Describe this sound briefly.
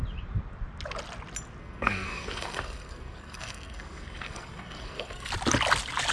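Water splashing and gurgling around a kayak on a river.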